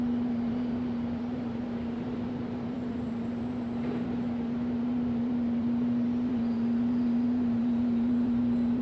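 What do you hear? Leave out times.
Steady mechanical hum.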